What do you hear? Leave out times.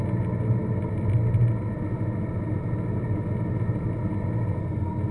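Car engine running under way with road rumble.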